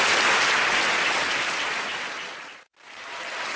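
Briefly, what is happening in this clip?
Audience applauding, loud and sustained.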